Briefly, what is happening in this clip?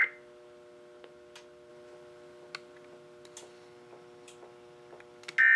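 Emergency Alert System data tones from the EAS encoder/decoder equipment.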